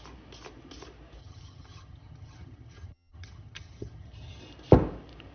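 Spatula scraping creamed butter and sugar around a stainless steel bowl, in soft repeated scrapes and small clicks, with one loud knock about a second before the end.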